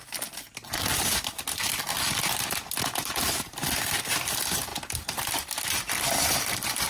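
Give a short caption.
Clear plastic LEGO parts bags crinkling as they are handled and torn open: first the large numbered bag.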